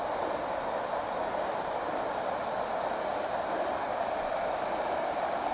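Steady rushing of a creek flowing over rocks, an even wash of water noise with no breaks.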